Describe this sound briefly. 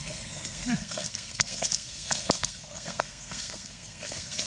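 Irregular rustling, crackling and snapping of leaves and twigs in forest undergrowth as monkeys move about, with a series of sharp clicks.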